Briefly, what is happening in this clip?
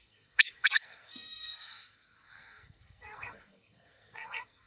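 Common quails calling over and over from their cages, several birds at once: short, sharp repeated notes that overlap one another.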